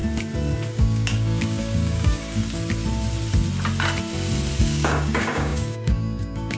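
Chopped onions sizzling in olive oil in a frying pan, stirred with a silicone spatula that scrapes across the pan. The sizzle drops out for under a second about six seconds in, then comes back.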